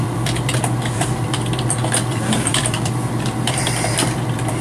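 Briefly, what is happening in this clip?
Typing on a computer keyboard.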